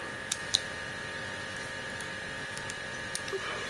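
Two small sharp clicks of hard plastic toy parts, then a few softer ticks, as a backpack is pressed onto a small plastic action figure, over a steady faint electrical hum with a thin high whine.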